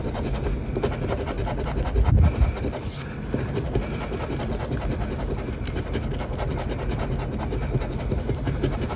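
Scratch-off lottery ticket being scratched, the coating scraped away in quick, continuous strokes. A dull thump about two seconds in.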